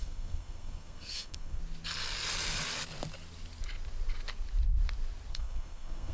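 Plastic soda bottle (Sprite) being twisted open: the pressure hisses out for about a second, with a shorter, fainter hiss just before it, followed by a few light clicks of the cap and bottle being handled.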